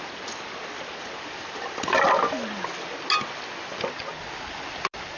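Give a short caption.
Steady rushing of a river.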